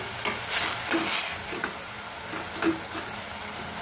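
Spatula stirring and scraping chopped fenugreek leaves in a stainless steel pan, over a low sizzle as the leaves' water cooks off. There is a quick run of strokes in the first second and a half, then only one more near three seconds.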